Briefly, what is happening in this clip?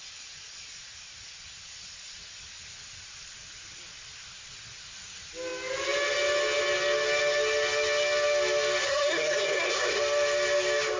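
A steady hiss.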